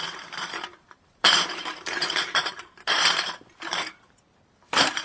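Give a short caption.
Empty glass bottles clinking and rattling against each other in irregular clusters with short pauses, heard at a distance.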